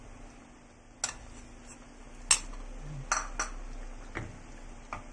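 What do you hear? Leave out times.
A plastic cooking spoon knocking and scraping against a wok as thick beef stew is stirred, giving about ten scattered sharp clicks.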